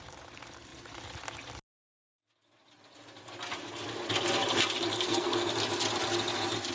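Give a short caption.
Rainwater running out of a gutter downspout.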